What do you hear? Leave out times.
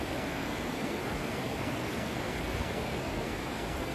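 Heavy rain pouring down in a storm, a dense steady hiss.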